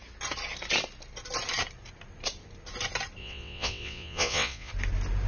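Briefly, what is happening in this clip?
Metal hoe chopping and scraping into stony soil and scooping it into a metal pan: a run of uneven scrapes, chops and clinks of the blade against earth, stones and the pan.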